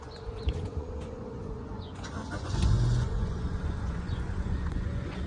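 Street traffic: a car's engine running nearby as a steady low rumble, with a louder rush about two and a half seconds in.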